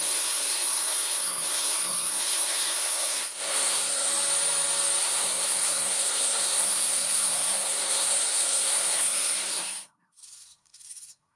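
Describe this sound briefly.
A cordless drill spins a wooden knob against a sanding disc.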